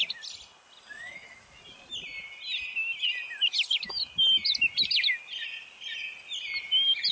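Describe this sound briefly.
A chorus of small birds chirping and twittering, many short quick notes overlapping almost without pause, with brief lulls.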